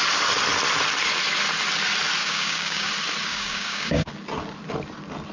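Red wine poured into a hot fry pan sizzles loudly, deglazing the pan. The sizzle eases slightly, then cuts off abruptly with a thump about four seconds in. After that comes quieter, irregular scraping of a wooden spoon stirring the wine in the pan.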